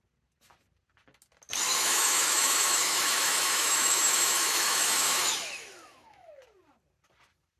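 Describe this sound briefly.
3018 CNC router's spindle motor running with a steady whine as it mills copper isolation tracks on a PCB blank.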